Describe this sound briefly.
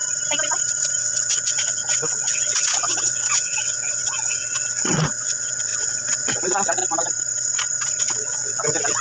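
Steady high-pitched chirring of crickets.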